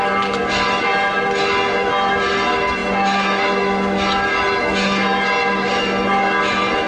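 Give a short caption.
Church bells pealing: several bells struck over and over, their tones ringing on and overlapping.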